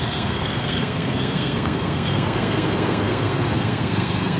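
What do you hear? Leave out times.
Steady road noise from a vehicle riding along a city street over grooved concrete: a low engine hum and tyre rumble, with passing traffic.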